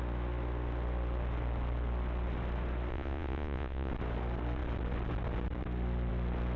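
Model aircraft motor and propeller running in flight, a steady low hum under loud rushing air, heard through the plane's small onboard camera. The hum thins for a couple of seconds before the middle, with a brief jolt just before the halfway point, then comes back steady.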